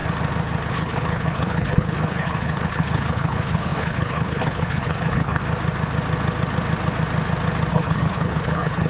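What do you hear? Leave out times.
A motor running steadily at idle with a fast, even pulse.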